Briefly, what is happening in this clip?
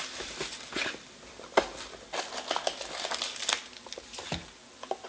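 Clear plastic shrink-wrap crinkling and tearing as a cardboard trading-card box is unwrapped and opened. It comes as irregular crackles and sharp ticks, with light cardboard taps as the box and its foil packs are handled.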